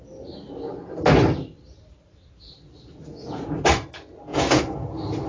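A few sharp knocks and clacks as a pool cue and balls are handled at the table, the loudest a little under one and a half seconds in, with faint bird chirps between them.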